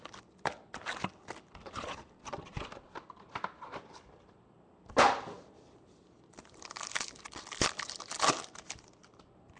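Baseball card pack wrappers and box packaging being torn open and crinkled by hand: a run of irregular crackles and rustles, with a louder crackle about five seconds in and a denser spell of crinkling from about six and a half to nine seconds.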